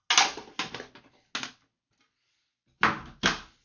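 A trading-card tin and cards being handled on a table: a few short, light knocks and scrapes. Three come in the first couple of seconds, and two more come close together about three seconds in.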